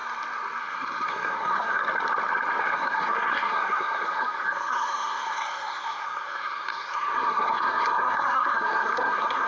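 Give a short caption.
A scuba diver's regulator breathing underwater.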